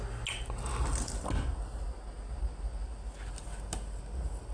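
A hardcover book is handled and opened on a table. Two sharp knocks come about half a second and a second in, then quieter handling of the pages, over a low steady hum.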